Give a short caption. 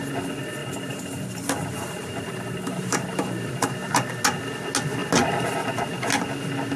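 Plastic Lego bricks being handled and pressed together on a tabletop: scattered light clicks.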